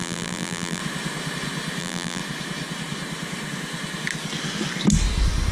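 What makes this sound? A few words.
butane torch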